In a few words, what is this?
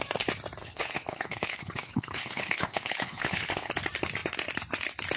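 grass fire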